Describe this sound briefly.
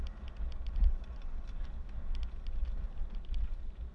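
Mountain bike ridden fast over a gravel forest trail: wind buffeting the microphone in a surging low rumble, with tyre crunch and short rattles and clicks from the bike over bumps.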